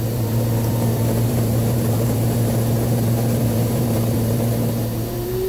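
Small propeller airliner's engines heard from inside the cabin as the plane climbs away after takeoff. A steady droning hum grows louder about half a second in, and a tone rises near the end.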